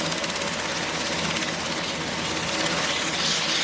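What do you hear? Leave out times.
Super Puma-family twin-turbine military helicopter running on the ground with its rotors turning: a steady turbine whine with a thin high whistle over the rotor noise.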